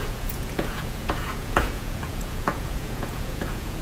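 Plastic stylus ticking faintly against an LCD writing tablet as words are written on it: a few irregular clicks, roughly half a second to a second apart.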